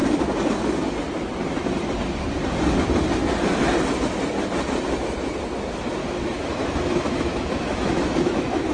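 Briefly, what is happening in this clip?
A train rolling along the tracks with a steady running noise.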